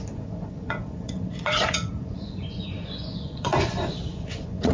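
A metal serving spoon scrapes and clinks against a stainless steel pan as thick curry is scooped out. There are a few separate knocks, the loudest almost four seconds in.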